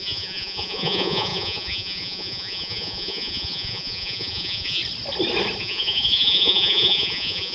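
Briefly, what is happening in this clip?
Bush ambience: a steady high-pitched insect drone with birds chirping and calling throughout.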